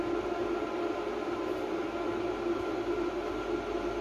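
A steady electrical hum: a constant pitched drone over an even fan-like rush, with no change in pitch or level.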